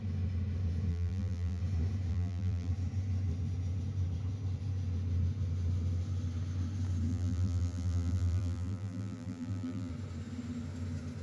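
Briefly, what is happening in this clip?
Saab 340's General Electric CT7 turboprop engines during start-up.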